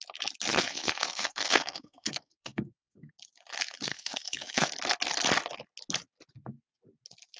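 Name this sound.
foil wrapper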